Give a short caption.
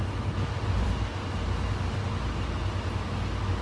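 Honolulu Skyline metro train running between stations, heard from inside the car.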